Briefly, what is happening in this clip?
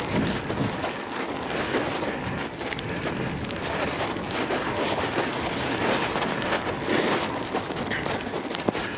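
Bicycle tyres rolling over fresh snow, a steady noise dotted with many small clicks and knocks, mixed with wind on the action camera's microphone.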